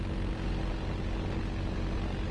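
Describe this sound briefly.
ATV engine running at a steady speed while driving, a constant drone mixed with wind noise on the microphone.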